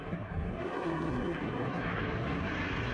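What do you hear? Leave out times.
Large jet airliner passing overhead on its landing approach.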